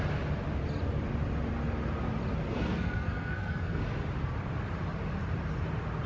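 Diesel locomotive of a fuel tank-wagon train running with a steady low rumble as it creeps toward the station.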